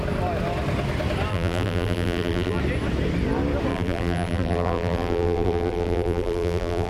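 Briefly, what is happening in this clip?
Many motorcycles riding past slowly in a procession, their engines running together at low revs, with single bikes revving up and down now and then.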